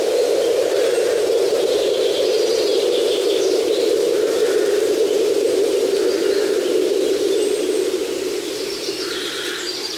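Added ambient soundscape: a steady airy noise that fades away over the second half, with short chirps every second or two.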